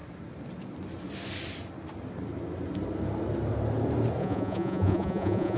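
SKM Pesa Elf (27WE) electric multiple unit approaching: a low rumble that grows steadily louder from about two seconds in. A brief hiss comes about one and a half seconds in.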